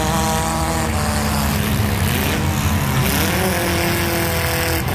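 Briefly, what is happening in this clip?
Several compact demolition-derby cars' engines running and revving hard, their pitch climbing and falling over one another.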